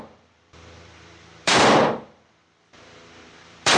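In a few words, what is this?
rifle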